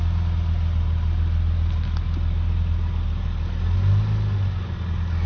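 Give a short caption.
Acura TL's V6 running at low revs as the car pulls away.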